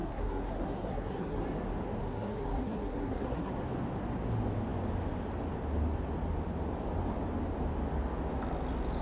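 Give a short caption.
Comco Ikarus C-42 FB100 light aircraft's Rotax 912 piston engine and propeller droning steadily as it passes overhead, with wind rumbling on the microphone.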